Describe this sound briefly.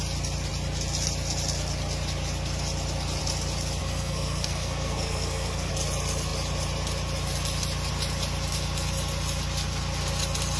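Tractor engine running at a steady speed, unchanging throughout.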